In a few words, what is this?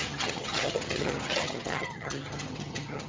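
dog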